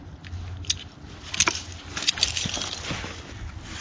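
Metal climbing hardware clinking and rope rustling as a hitch cord is worked around a climbing line, with a few sharp clinks from about one and a half seconds in.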